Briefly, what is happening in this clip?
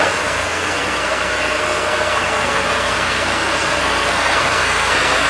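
Car engine running at low revs as the car creeps slowly forward, with a few faint clicks.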